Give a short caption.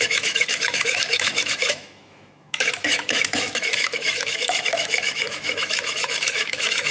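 Wire whisk beating eggs in a plastic bowl: fast, continuous scraping and clicking strokes.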